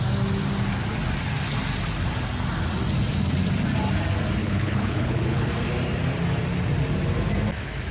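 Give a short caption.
Busy street traffic: motor scooters and cars running and passing, with indistinct voices.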